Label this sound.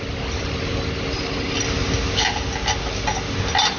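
hand tools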